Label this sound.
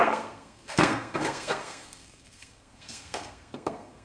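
sheet metal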